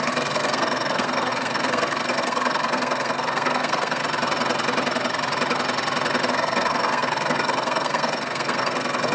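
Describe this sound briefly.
Milling machine taking a steady end-mill cut across the face of a metal column: continuous motor and gear tones under the cutter's noise, at an even level.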